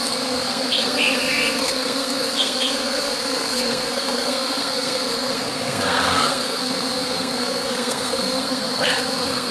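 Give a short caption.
A mass of honeybees buzzing in a steady drone as the cluster is scooped by hand into a hollow-log hive, with a few faint knocks.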